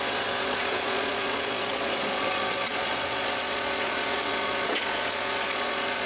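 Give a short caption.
Automatic glass bottle feeding and capping line running: a steady mechanical whine from its motors and drives, with occasional light clicks.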